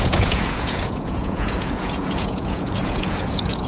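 Metal chain fish stringer jangling and clicking as its links and wire snap clips are handled, a string of small irregular metallic clicks over steady low background noise.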